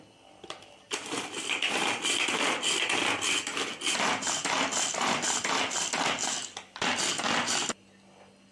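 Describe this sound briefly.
A few knocks as the lid of a pull-cord vegetable chopper is fitted.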